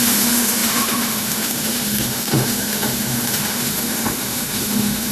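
Chow mein with cabbage and peppers sizzling in a pot, a steady, fairly faint hiss over a low hum.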